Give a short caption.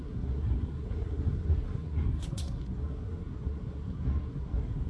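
Cabin sound of a Class 450 Desiro electric multiple unit on the move.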